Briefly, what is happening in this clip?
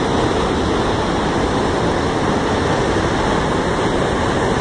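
Floodwater gushing through the open spillway gates of a dam, a loud, steady rush of falling water.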